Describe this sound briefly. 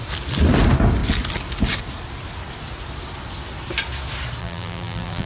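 Steady hiss of rain falling.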